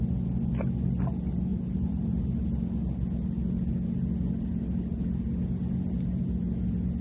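A steady low hum throughout, with two faint ticks about half a second in.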